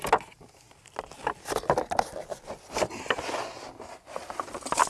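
Cardboard box being opened and shaken out, with irregular rustling, scraping and light knocks as the kit's parts slide out of it.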